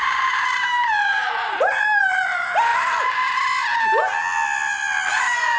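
A man screaming in fright, a high shrill scream broken off and started again about five times in a row, each one opening with a quick rise in pitch.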